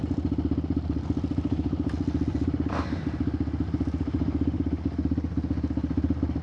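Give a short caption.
Quad (ATV) engine running at low, steady revs while riding slowly.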